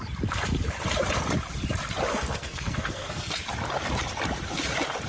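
Bare feet splashing and sloshing through shallow, muddy rice-paddy water in short irregular strokes, over a steady wind rumble on the microphone.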